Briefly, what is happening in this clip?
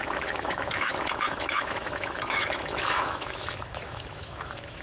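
Curry boiling hard in an aluminium pot, bubbling steadily.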